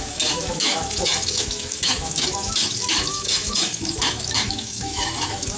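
A metal spatula scrapes and clanks against a steel wok in quick repeated strokes, about two or three a second, stirring sliced onions and garlic frying in oil.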